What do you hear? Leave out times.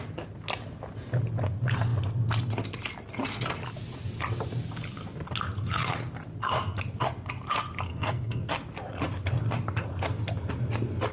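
Close-up eating sounds: one person chewing and biting through a meal of mutton curry with samosa and paratha, with wet mouth clicks and smacks over a slow, steady chewing rhythm.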